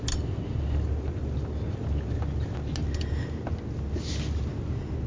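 Bolts being threaded by hand into a water pump pulley and a ratchet fitted onto them, heard as a few faint light metal clicks over a low steady hum. A short high beep comes near the end.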